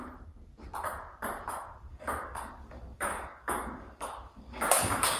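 Table tennis rally: the celluloid ball clicks in quick alternation off the Tibhar table and the players' bats, a sharp tick every half second or so. A denser, louder burst of noise comes near the end.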